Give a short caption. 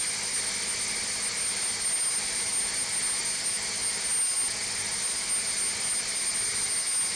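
Detroit Diesel Series 60 inline-six turbodiesel running at full throttle under full dynamometer load, held steady at about 2,100 rpm. It makes a loud, even roar with a steady high whistle above it.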